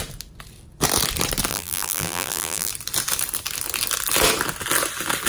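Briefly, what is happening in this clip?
Hands poking, pressing and kneading glossy slime loaded with glitter, foam beads and sequins, giving sticky crackling and popping clicks.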